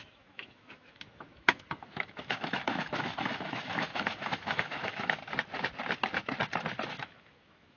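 Liquid poured from a small plastic bottle into a larger plastic bottle: a sharp tick of plastic, then a fast, irregular splashing and glugging through the bottle neck for about five seconds, stopping a second before the end.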